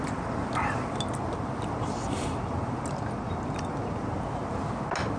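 A steady background hiss, then a single sharp knock with a short glassy ring about four and a half seconds in: a glass soju bottle set down on the table after a shot is poured.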